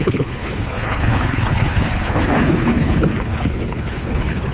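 Wind buffeting the camera microphone of a moving bicycle as a steady low rumble, with a few short sharp knocks as the bicycle rides over a rough, unfinished road.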